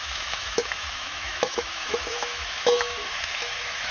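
Chicken frying and sizzling in a black iron kadhai as chopped tomatoes are scraped in from a steel bowl with a metal ladle. The ladle clinks against the steel vessels about five times, each clink ringing briefly, the loudest about three seconds in.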